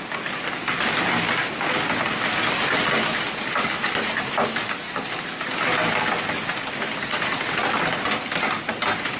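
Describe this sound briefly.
Hailstorm: a dense clatter of hailstones striking buildings and the ground, mixed with heavy rain.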